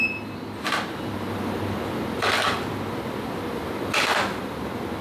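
Kitchen utensils against dishware: three short scraping clatters about a second and a half apart while sauce ingredients are weighed out into a container.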